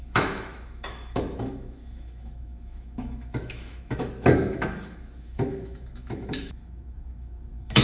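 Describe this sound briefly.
Stainless steel exhaust pipe being fitted under a truck: scattered metal clunks and clicks of the tubing and tools against the chassis.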